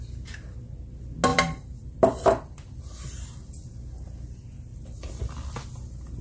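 Two clanks on a stainless steel mixing bowl, each ringing briefly, under a second apart. Softer scraping follows as a spatula folds thick sponge-cake batter in the bowl.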